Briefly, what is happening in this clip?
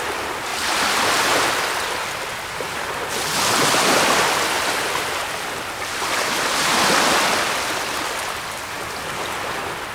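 Ocean surf.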